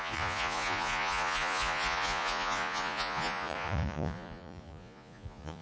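Audience applauding, a dense patter of clapping that dies away about four to five seconds in.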